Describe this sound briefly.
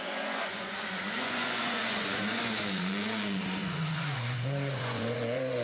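Small rally cars' petrol engines, among them a Citroën C2 and a Fiat Panda, revving hard and dropping back as they change gear, brake and accelerate through the bends of a tarmac stage. The engine pitch rises and falls over and over.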